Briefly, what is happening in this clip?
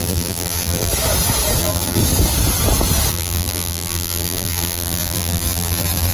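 Fowler steam roller in steam, giving off a steady hiss of escaping steam, with an uneven low rumble of wind on the microphone underneath.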